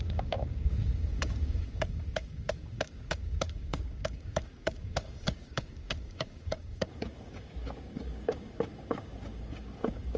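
Wooden pestle pounding chillies, garlic and salt in a deep wooden mortar: a steady run of dull wooden knocks about three a second, slowing to a few scattered strikes near the end.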